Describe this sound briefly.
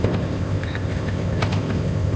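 Steady low machinery rumble in an aircraft carrier's hangar bay.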